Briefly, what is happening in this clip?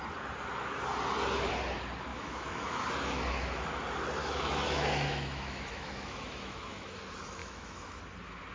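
Road traffic: a string of cars passing one after another, each bringing a swell of tyre and engine noise that rises and fades, over a steady low rumble.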